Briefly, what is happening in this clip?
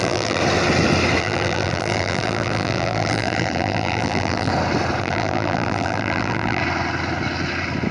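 DE24000-class diesel-electric banking locomotive passing under load, its diesel engine giving a steady low drone over the rumble of wagons on the rails.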